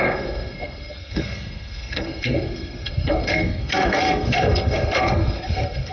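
Hand tools on a tractor's steel dash panel while bolts are tightened: a few sharp metal knocks, the loudest about four seconds in, and a run of quick ratchet-like clicks in the middle, over a low rumble.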